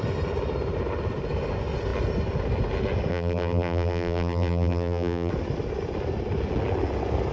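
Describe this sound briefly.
Sikorsky helicopter hovering with a load slung on a long line: a loud, steady rotor and engine drone.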